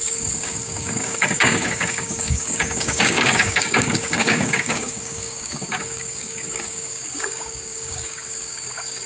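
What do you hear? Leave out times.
Insects droning in a steady, high-pitched chorus.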